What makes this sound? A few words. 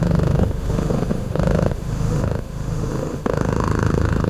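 cat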